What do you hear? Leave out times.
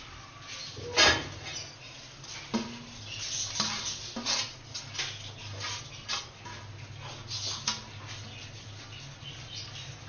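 Metal spoon clinking and scraping against an aluminium cooking pot as rice is stirred into simmering stock.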